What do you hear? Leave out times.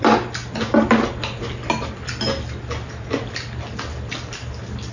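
Spoons and chopsticks clinking and scraping against ceramic bowls as two people eat: a scatter of sharp clinks.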